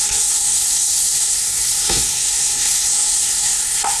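Beef sizzling in a frying pan over low heat while a spatula stirs and turns it. The spatula knocks and scrapes against the pan a few times: shortly after the start, about two seconds in and near the end.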